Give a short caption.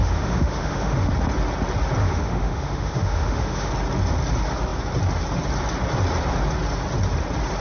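Heavy thunderstorm rain beating on a car's roof and windshield, heard from inside the car.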